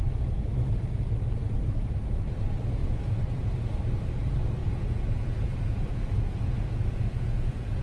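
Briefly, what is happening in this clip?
Steady low rumble of a car driving on a wet highway, heard from inside the cabin: tyre and road noise over the running engine.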